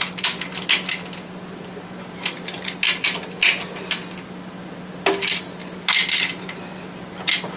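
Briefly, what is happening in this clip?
Metal hand tools and small engine parts clinking and clicking in irregular clusters during hands-on reassembly work on a VW 2.0L four-cylinder engine. A steady low hum runs underneath.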